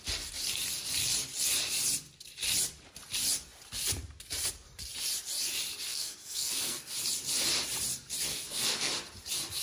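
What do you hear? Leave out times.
A low steady hum.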